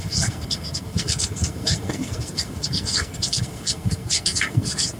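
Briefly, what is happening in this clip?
Dry-erase marker writing on a whiteboard: a faint, quick run of short squeaks and scratches, one for each pen stroke.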